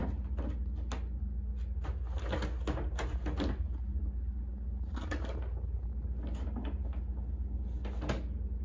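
Brown kraft paper shopping bag crinkling and rustling in short, irregular spells as a cat pushes its head into it and shifts about inside, loudest about two to three seconds in and again near the end.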